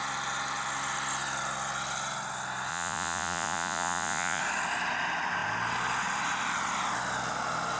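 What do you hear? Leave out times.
Two diesel farm tractors, a Mahindra Arjun and a New Holland, running hard under heavy load as they pull against each other on a chain in a tug-of-war. The engine note rises and falls several times.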